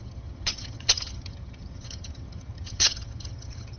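Metallic clinking and rattling of a Megabass Oneten Magnum jerkbait's treble hooks as they are worked free from a small pike's jaw. A handful of sharp clinks, the loudest about a second in and again about three seconds in.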